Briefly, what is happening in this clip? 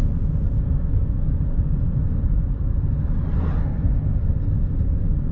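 Steady low road and engine rumble of a vehicle driving at highway speed.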